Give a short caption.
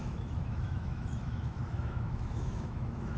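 Steady low rumble with a few faint light clicks.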